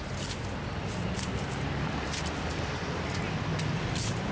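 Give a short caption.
Street traffic.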